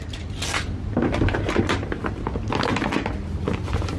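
Rummaging in a plastic storage box: a scatter of light clicks and knocks mixed with the rustle and crinkle of packets being handled, busiest in the middle.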